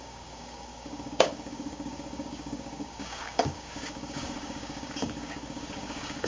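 Hands, knees and boots knocking now and then on wooden porch decking as a person crawls along it, with a few sharp knocks, the loudest about a second in. Under it, a steady motor-like hum.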